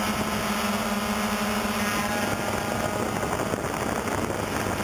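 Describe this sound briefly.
DJI Phantom quadcopter's motors and propellers buzzing steadily, picked up by the camera on the drone itself.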